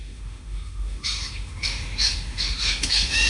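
Birds calling: a short run of high-pitched calls at the start, then a quicker series of repeated calls from about one and a half seconds in to near the end, over a steady low rumble.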